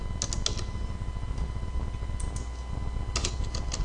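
Typing on a computer keyboard: a quick cluster of keystrokes about half a second in, a few scattered ones around the middle, and a fast run of keys near the end.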